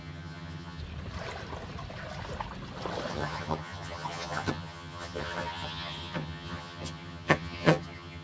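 Shallow floodwater sloshing and splashing as someone wades and moves wood about, with scattered small clicks. Near the end, two sharp knocks about half a second apart, wood on wood, as the bamboo pole is set down on the coop's plank platform.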